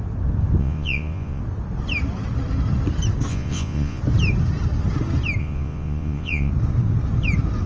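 Wind rumbling on the microphone, with a bird repeating a short falling whistled call about once a second.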